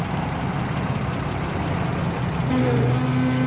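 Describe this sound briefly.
Pickup truck engine running at low speed while the truck reverses slowly, a steady low drone.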